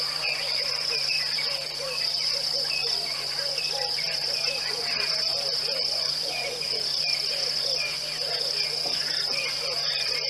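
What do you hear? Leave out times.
Night insect chorus: a steady, evenly pulsing high trill, with many small chirping calls lower down and a faint steady low hum underneath.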